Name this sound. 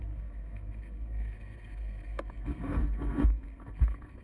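wind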